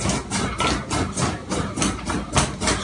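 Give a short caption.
A mini ceiling fan motor being spun rapidly by hand so that it works as a generator and lights a lamp.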